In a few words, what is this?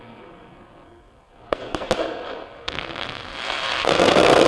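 fireworks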